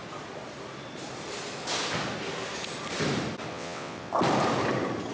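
Bowling alley sounds: thuds of bowling balls and a loud, sudden crash of pins about two-thirds of the way through.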